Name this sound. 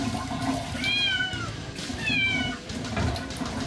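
cat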